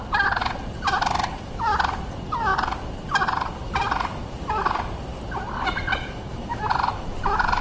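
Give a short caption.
Wild turkeys calling.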